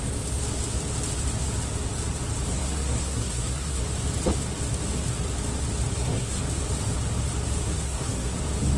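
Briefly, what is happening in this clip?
Road noise inside a moving car's cabin.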